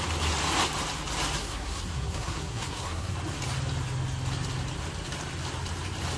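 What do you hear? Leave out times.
A large thin plastic bag rustling and crinkling as its top is twisted and tied closed.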